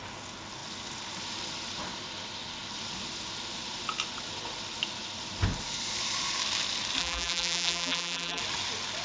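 Crayfish pieces frying in garlic butter, a steady sizzle from the pan that grows louder about halfway through. There is a single knock just before the sizzle swells, and a run of quick clicks near the end.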